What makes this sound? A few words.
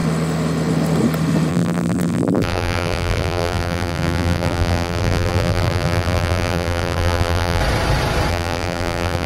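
car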